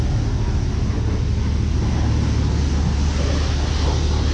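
Car wash high-pressure wand spraying water onto a car's body panels: a steady hiss of spray over a low steady hum.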